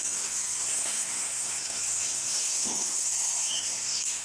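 Paratha frying in oil on a non-stick tawa, a steady sizzle. A sharp tap near the end as the paratha is flipped onto the pan.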